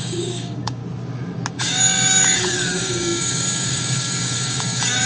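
Cordless mini grinder (rotary tool) running free with a small grinding stone fitted, its motor whine changing pitch as it is switched through its three speeds. The whine falls just after the start, cuts out briefly about a second in, restarts and settles to a lower pitch, then climbs again near the end.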